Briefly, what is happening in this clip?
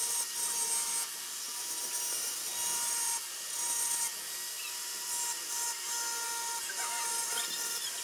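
Small handheld rotary tool running with a steady whine while its burr bit grinds into a glass bottle, a gritty hiss that grows and eases in patches as the bit is pressed on and lifted.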